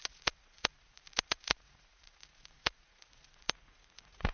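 Scattered clicks and pops over a faint hiss, the crackle of dust and scratches on an old film print's soundtrack, with a heavier thump about four and a half seconds in.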